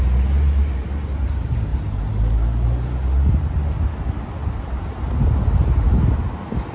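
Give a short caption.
Road traffic passing on the street.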